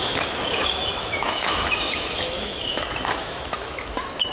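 Indoor badminton play: a few sharp racket strikes on the shuttlecock and short, high squeaks of court shoes on the floor, over the steady noise of a large sports hall.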